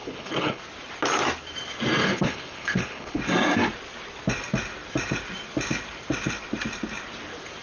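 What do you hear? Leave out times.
Scraping and clinking of a hand tool and copper winding wire against a pump motor's stator as the coils are pressed into its slots during rewinding.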